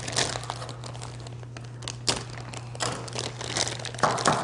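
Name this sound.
plastic packaging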